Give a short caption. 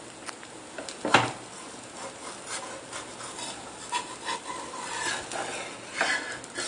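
Steel spatula scraping and tapping on a flat dosa pan as a crisp roast dosa is loosened from the pan and folded, over a light frying sizzle.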